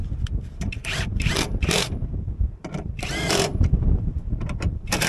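Cordless drill-driver running in several short bursts, spinning up with a rising whine each time, as it drives the bolts back into a tractor body panel.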